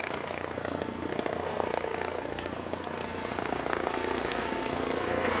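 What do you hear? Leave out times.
Bell 429 helicopter approaching to land, its rotor and turbine noise growing steadily louder as it comes closer.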